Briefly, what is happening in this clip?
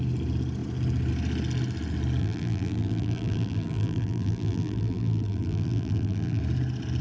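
Cigarette-style offshore powerboat's engines running at speed with a deep, pulsing rumble.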